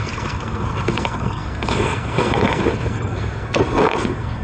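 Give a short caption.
Handling noise on a fishing kayak: a series of knocks and rattles.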